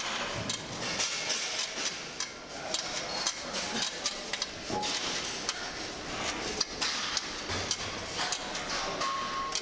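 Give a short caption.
Weight-room clatter: frequent, irregular metallic clanks and clinks of weight plates and machines, with voices talking in the background.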